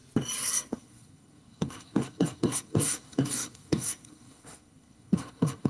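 Plastic scratcher tool scraping the coating off a paper scratch-off lottery ticket: a run of short, dry scraping strokes, a couple a second, with a brief pause about half a second in.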